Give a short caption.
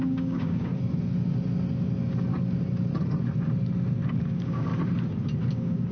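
Excavator's diesel engine running steadily under working load, heard from inside the cab, with a steady whine over it. Scattered clunks come as the bucket digs and carries dirt.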